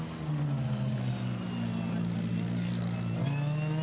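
Autocross car engine running hard on a dirt track. About half a second in the note drops, then holds steady, and it climbs again near the end as the car accelerates.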